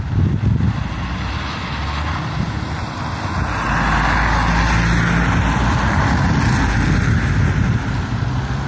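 Heavy diesel engine running with a steady low hum, the noise growing louder to a peak about halfway through and then easing off.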